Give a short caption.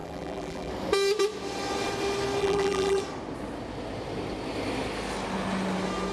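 A convoy of trucks rolling past at low speed, their horns sounding again and again: some long blasts, some quick runs of short toots, over the steady noise of engines and tyres.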